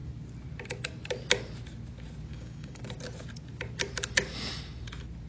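Small sharp clicks and taps of a screwdriver and wire leads being worked into a small screw terminal block, in two clusters about half a second in and about three and a half seconds in, over a steady low hum.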